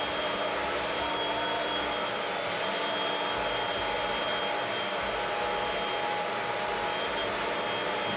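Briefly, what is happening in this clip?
Steady whir of an electric motor, like a fan or blower, with a few faint tones in it wavering slightly in pitch.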